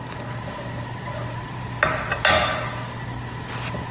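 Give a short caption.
Chef's knife set down on a wooden butcher-block cutting board.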